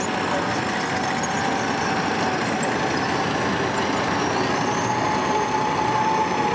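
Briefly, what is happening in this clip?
Engines of tracked military vehicles, self-propelled guns, running steadily as they move slowly past in a column, with a faint drawn-out whine above the engine noise.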